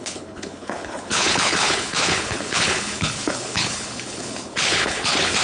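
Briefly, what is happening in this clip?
Aerial consumer fireworks going off.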